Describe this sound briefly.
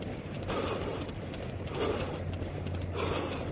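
A runner's footfalls at a steady stride, with heavy breathing in time with it, picked up by a camera worn on his head.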